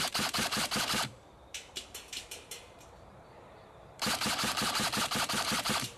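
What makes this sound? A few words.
airsoft gun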